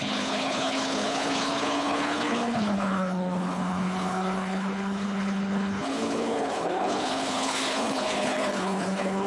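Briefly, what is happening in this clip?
Toyota Starlet Group F rally car's engine running hard at high revs on a gravel stage.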